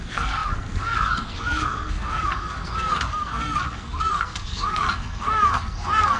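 Crows cawing over and over, about two short arched calls a second, some overlapping, over a low rumble.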